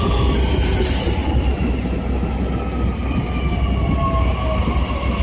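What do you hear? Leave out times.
An electric commuter train (multiple unit) runs slowly past close by: steady rumble of wheels on rails with a low hum, and whining tones that slowly fall in pitch.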